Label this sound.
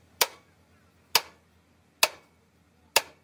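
hammer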